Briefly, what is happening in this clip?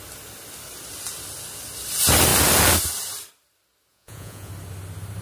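Pressure cooker venting steam.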